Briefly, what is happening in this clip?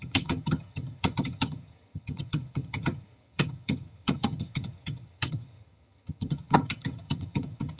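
Typing on a computer keyboard.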